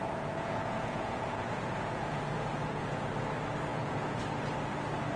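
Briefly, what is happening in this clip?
CR400BF Fuxing high-speed train running at steady speed, heard from inside the car's vestibule: constant rolling and air noise with the steady hum of its traction motors and equipment, the tones holding one pitch.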